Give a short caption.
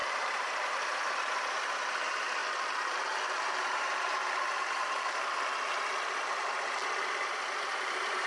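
Honda Today 50cc scooter's single-cylinder four-stroke engine idling steadily.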